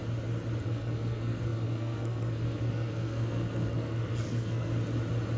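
Steady low hum and hiss of background machinery running, with a faint tick about four and a half seconds in.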